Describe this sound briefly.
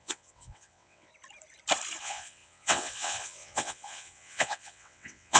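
A hoe chopping and scooping wet mud in a shallow irrigation channel, piling it into a bund to divert the water.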